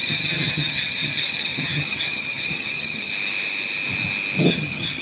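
Night insect chorus, crickets trilling in a steady high drone with short repeating pips above it. Under it runs an uneven low rumble, with one brief muffled thump near the end.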